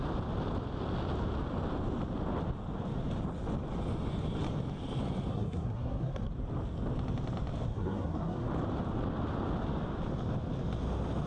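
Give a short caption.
Loud, steady wind noise buffeting the microphone of a camera riding a roller coaster car at speed.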